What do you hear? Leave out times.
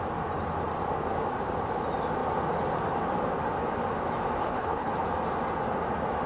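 Steady outdoor background rumble by a lake.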